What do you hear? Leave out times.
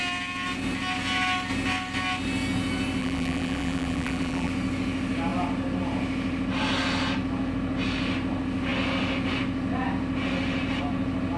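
Flexible-shaft rotary tool grinding inside the horn mouthpiece of a Yemenite shofar to carve its bowl: a whine with a steady motor hum underneath.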